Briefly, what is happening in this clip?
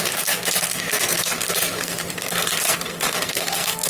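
A Nerunerune candy packet being torn and pulled open by hand, crinkling and crackling in quick, irregular bursts.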